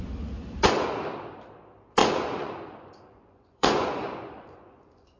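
Three gunshots on an indoor shooting range, about a second and a half apart, each a sharp crack followed by a long echo fading out in the enclosed range.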